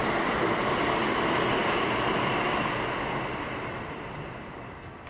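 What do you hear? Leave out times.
Another train passing through the station at speed beside a stopped train.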